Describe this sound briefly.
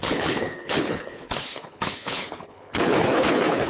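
Gunfire from a short carbine: strings of rapid shots fired in quick groups with brief pauses between, each shot echoing.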